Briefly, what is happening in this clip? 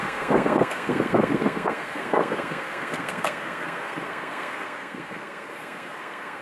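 Wind buffeting the microphone over the steady wash of surf from a rough sea.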